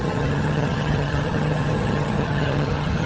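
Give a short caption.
Light rail train running: a steady rumble under a constant electric motor hum.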